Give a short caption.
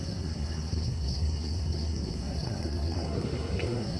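Cricket chirping.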